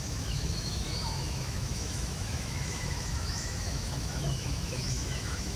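Forest ambience: a steady high-pitched insect drone, with a short rising bird call a few times, over a constant low rumble.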